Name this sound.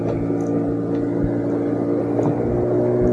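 boat engine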